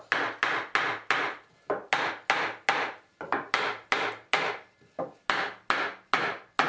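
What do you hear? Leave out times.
A hammer tapping repeatedly along the top edge of a pine board, driving a glued, dowelled edge-to-edge joint closed.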